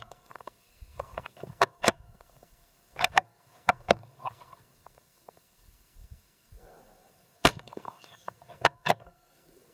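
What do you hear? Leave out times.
Bolt-action CZ 455 Stainless .22 LR rifle firing a few sharp, short shots, with clicks of the bolt being worked between them.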